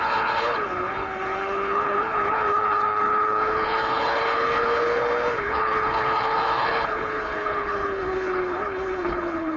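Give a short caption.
Race car engine heard from onboard at racing speed, its revs rising and falling through the gears.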